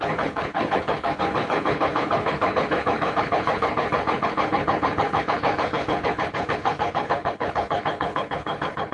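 A small engine starts up abruptly just after the start, then runs with an even, rapid throb of several pulses a second.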